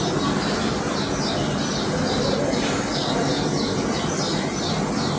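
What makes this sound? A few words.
bird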